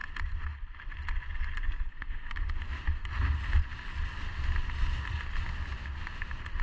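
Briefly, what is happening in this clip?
Mountain bike ridden fast down a loose rocky trail: wind rushing over the helmet camera's microphone and tyres rolling over stones, with frequent short knocks and rattles from the bike over bumps.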